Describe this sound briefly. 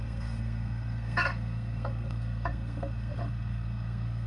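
Komatsu PC45 mini excavator's diesel engine running at a steady, unchanging speed.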